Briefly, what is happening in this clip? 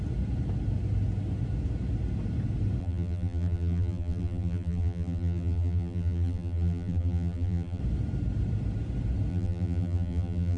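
Steady low rumble of engine and airflow noise inside a Boeing 737-900ER passenger cabin, with a faint steady whine above it.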